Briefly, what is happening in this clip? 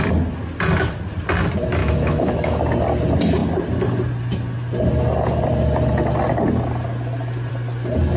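Electrolux Turbo Economia 6 kg top-loading washing machine agitating a load.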